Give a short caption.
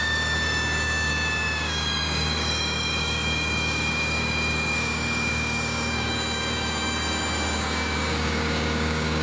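Engine and propeller drone of a Cessna 152 in level flight, heard inside the cabin.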